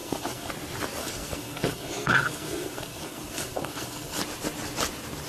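Fabric rustling as a sewn dog dress is handled and lifted over a cutting mat, with a few soft knocks.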